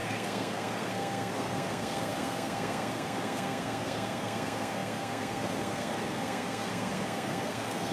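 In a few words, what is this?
room hum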